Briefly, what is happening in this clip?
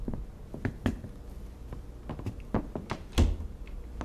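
Footsteps and scattered knocks and thumps on a wooden parquet floor over a steady low hum.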